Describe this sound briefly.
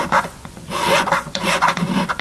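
Needle file rasping back and forth in a narrow slot in a small wooden piece, in three spells of quick, even strokes with short pauses between them.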